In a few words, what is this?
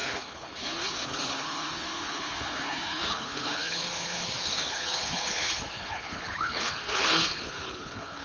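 motocross bike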